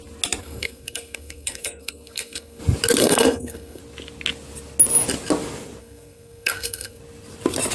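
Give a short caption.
A washing machine drain pump, its metal mounting plate and a screwdriver being handled: a run of small clicks, taps and clinks of plastic and metal.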